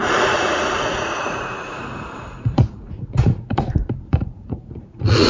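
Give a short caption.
A man taking slow, deep, audible breaths in and out, the deep-breathing phase of a Tummo-style breathing round.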